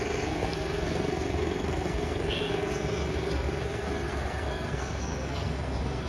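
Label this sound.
traffic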